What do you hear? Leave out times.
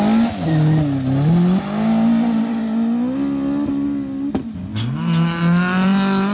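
Rally car engines at full stage pace.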